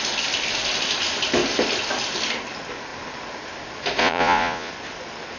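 Water pouring into a kitchen sink as cooked macaroni is drained, stopping about two and a half seconds in. There is a light knock around the middle, and a louder knock or clatter later on as the container is handled.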